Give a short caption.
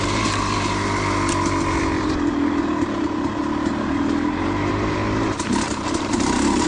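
KTM 300 two-stroke dirt bike engine running under way, its pitch rising and falling with the throttle.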